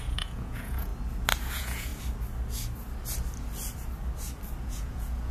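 Sofirn SD05 flashlight being put together by hand: the metal tail cap is screwed onto the battery tube, giving a sharp click about one and a half seconds in and then a run of short scraping strokes from the threads.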